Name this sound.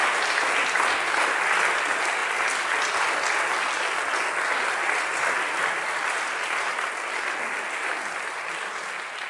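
applause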